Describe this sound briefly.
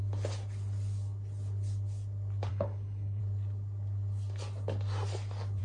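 A few sharp taps of high-heeled sandals on a laminate floor, with soft rustles in between, over a steady low hum.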